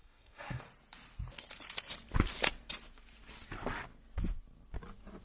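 Paper and card rustling and crinkling as a vinyl record is handled and slid out of its sleeve, with scattered knocks and thumps.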